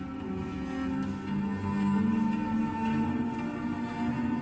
cello player at subway station U8 Schönleinstr., Berlin
Berlin